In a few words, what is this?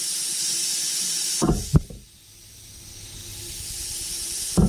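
compressed air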